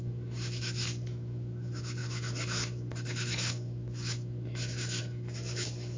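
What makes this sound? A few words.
nail file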